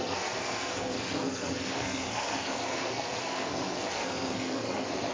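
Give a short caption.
High-pressure wash wand spraying a steady jet of water onto a motorcycle's engine and frame to blast off built-up grime.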